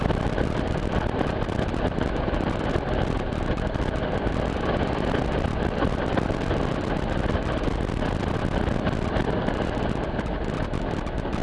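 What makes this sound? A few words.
scooter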